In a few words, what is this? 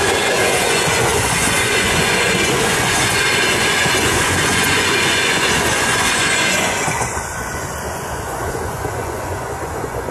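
passenger train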